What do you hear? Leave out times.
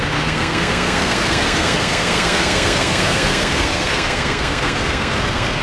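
Wind rushing over the microphone of a moving motorcycle.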